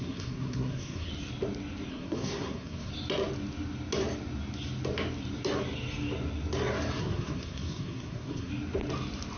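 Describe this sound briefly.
A metal spoon stirs vermicelli in sugared water in an aluminium kadhai, with faint, irregular clicks and scrapes of the spoon against the pan. A low steady hum runs underneath.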